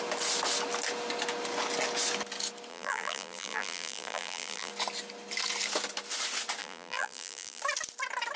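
Printer packaging being handled: cardboard and plastic wrap rustling and tapping, with short squeaks of the foam packing rubbing, a few around the middle and more near the end.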